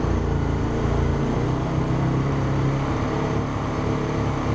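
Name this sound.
motorcycle engine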